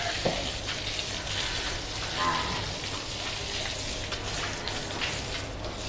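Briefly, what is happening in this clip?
Water jetting from a garden hose onto buffaloes' hides and the wet floor, a steady hiss.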